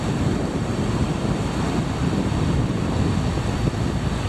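Sea waves surging and breaking over shoreline rocks, a steady wash of surf, with wind buffeting the microphone.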